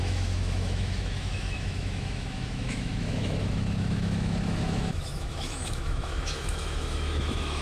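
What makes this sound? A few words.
vehicle engine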